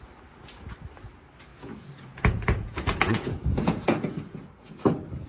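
A quick run of metal clicks and knocks, starting a bit over two seconds in and lasting about two seconds, then one sharp click near the end: the door of a square-body Chevy C10 pickup being handled on its new hinges.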